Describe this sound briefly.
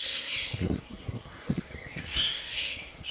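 A plastic pan-tilt bracket and micro servo being handled and pressed together.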